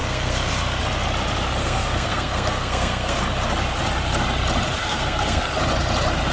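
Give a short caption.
Four-wheel-drive farm tractor's diesel engine running steadily.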